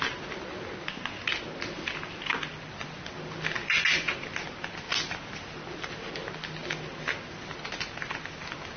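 Plastic piping bag crinkling and clicking as it is squeezed to press slime out, in faint scattered crackles, with a louder brief crackle about three and a half seconds in.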